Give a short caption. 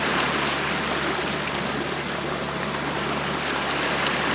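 A small boat's motor running steadily at an even pitch, under a constant rush of water.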